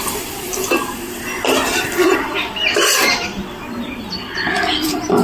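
Metal spatula and utensils knocking and clinking against an iron wok and small metal bowls: a handful of separate sharp clinks spread through, with quiet between.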